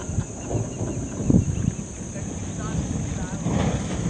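Wind buffeting the microphone with a rough, gusty low rumble, and a few faint bird chirps from the weaver colony a little past halfway.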